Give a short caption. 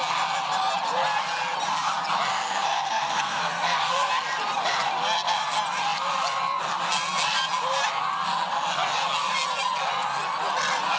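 A large flock of domestic geese honking, a dense, unbroken chorus of many overlapping calls at a steady level.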